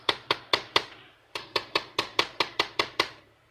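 Rapid, evenly spaced sharp taps of a hand tool on the hard plastic of an HP 53A toner cartridge part, about four or five a second, with a short break just after half a second in and stopping shortly before the end.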